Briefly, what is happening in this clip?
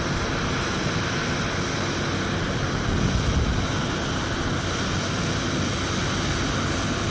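Combine harvester working in a stubble field, a steady mechanical drone of engine and threshing machinery that grows slowly louder as the machine draws closer.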